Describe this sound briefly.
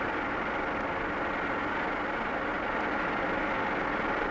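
Vertical boring mill running with its table turning and both power feeds engaged, making a steady machine drone with faint steady tones.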